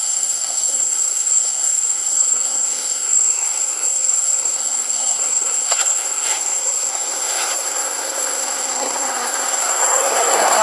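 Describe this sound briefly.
Outdoor background: a steady hiss with a thin, high, steady tone.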